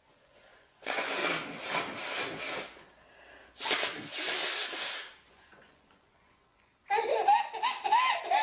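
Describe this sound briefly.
A baby's belly laughs, breaking out in two long fits between four or so short, loud nose blows by an adult that startle him each time.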